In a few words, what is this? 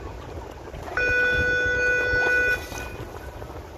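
warning signal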